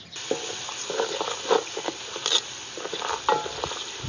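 Browned onions and ground spices frying in oil in an aluminium pot, sizzling steadily while a wooden spoon stirs and scrapes against the pot. The sizzle starts suddenly just after the beginning.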